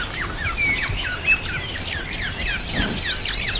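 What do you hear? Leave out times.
Squirrel calls: scattered high chirps.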